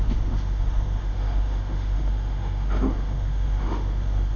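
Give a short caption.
A few faint taps and rustles of small items being handled on a tabletop, over a steady low hum.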